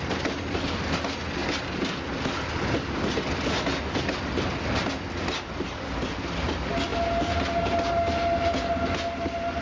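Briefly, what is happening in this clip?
Freight hopper wagons rolling past close by, a steady clatter of wheels over the rails.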